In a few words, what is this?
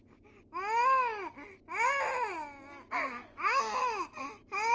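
baby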